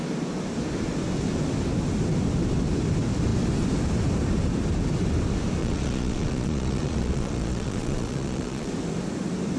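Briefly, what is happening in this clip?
Waves breaking and washing up a sandy beach: a steady surf noise that rises and falls gently. Wind rumbles on the microphone and drops out now and then.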